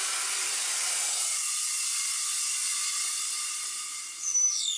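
Snowpulse Life Bag avalanche airbag inflating from its compressed-air canister: a loud, steady rush of escaping air as the bag fills. After about four seconds it eases off, a short falling whistle sounds, and it stops just before the end as the bag reaches full inflation.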